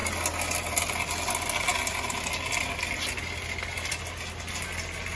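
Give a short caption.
Light rain pattering and dripping, with many small ticks, over a steady low hum.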